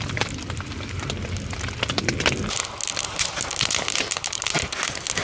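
Newly lit campfire of twigs and split wood kindling crackling and popping, the crackles growing denser and louder about halfway through as the flames take hold.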